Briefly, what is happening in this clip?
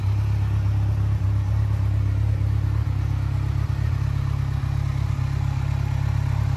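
Kawasaki Z1000SX's inline-four engine idling steadily, a low, even drone.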